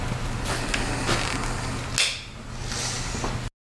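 Wire cutters snipping through the LED lamp's pigtail wire: one sharp click about two seconds in, the loudest sound, among faint handling clicks over a steady low hum. The sound cuts off suddenly near the end.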